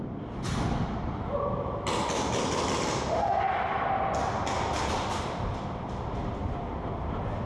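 Airsoft electric guns firing in rapid bursts of sharp cracks, first about two seconds in and again around four to five seconds in, with a dull thud near the start.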